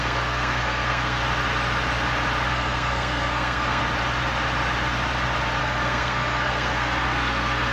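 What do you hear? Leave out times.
Heavy diesel engines of a Putzmeister trailer concrete pump and the concrete mixer truck feeding it, running steadily.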